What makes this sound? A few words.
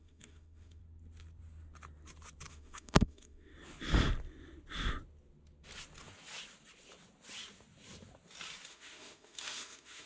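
hand auger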